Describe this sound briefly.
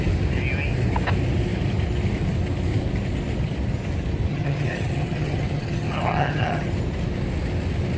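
Freight train's cars rolling slowly past: a steady low rumble of steel wheels on rail.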